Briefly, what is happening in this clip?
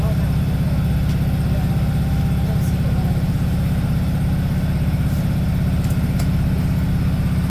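Class 156 Super Sprinter diesel multiple unit running under way, heard inside the passenger saloon: a steady low drone from its underfloor Cummins diesel engine.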